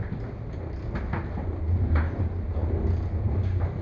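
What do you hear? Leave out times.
Wheeled suitcases rolling along a jet bridge floor: a steady low rumble with a few short clicks and knocks.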